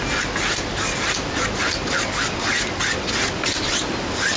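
Large paintbrush stroking acrylic paint onto a canvas: a quick series of faint, short brushing rubs, about three a second.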